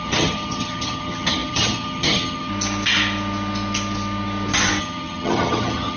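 Raw eggs being crushed in a person's mouth, shell and all: a string of about ten sharp, irregular cracks and wet splats as yolk and shell spill out, the loudest about four and a half seconds in. A steady low hum runs underneath.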